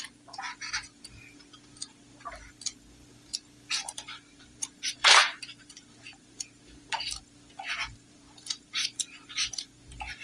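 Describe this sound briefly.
Pages of a book being turned by hand: faint, irregular paper rustles and flicks.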